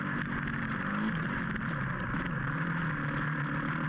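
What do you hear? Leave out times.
Trail motorcycle engine running as the bike rides a dirt track.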